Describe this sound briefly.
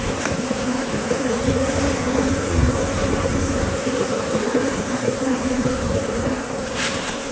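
Indian honey bees buzzing as a colony around an open wooden hive box, a steady continuous hum.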